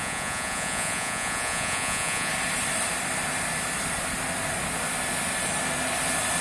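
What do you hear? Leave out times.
Case IH Axial-Flow 6150 combine harvester running under load while harvesting triticale: a steady drone from the engine and threshing machinery with a few held tones. It grows gradually louder as the combine comes closer.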